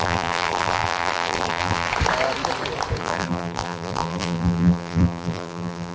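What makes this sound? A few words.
applause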